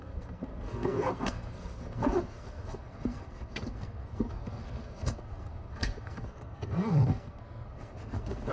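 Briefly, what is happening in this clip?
Zipper being pulled in short runs around the rim of a Snow Peak canvas Dutch oven storage case, with canvas rustling and scattered light knocks as the case is handled.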